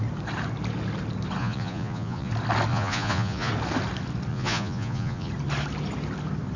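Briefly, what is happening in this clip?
Water splashing and trickling softly and on and off as a Doberman paddles through a lake.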